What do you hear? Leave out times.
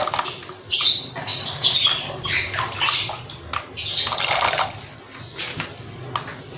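Hands scooping handfuls of soaked chickpeas out of their soaking water and dropping them into water in an aluminium pressure cooker.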